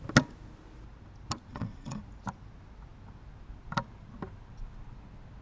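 Handling noise from a small quadcopter being worked on by hand: a string of sharp clicks and knocks from its frame and parts, about eight in all, the loudest about half a second in.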